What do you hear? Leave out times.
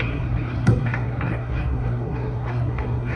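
Light scattered clicks and ticks from fingers handling a small fitting at a hole in a wooden boat's hull bottom.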